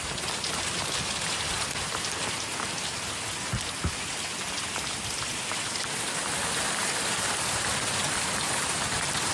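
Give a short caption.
Hailstones pelting down, a dense patter of many sharp ticks, starting abruptly and growing slowly louder.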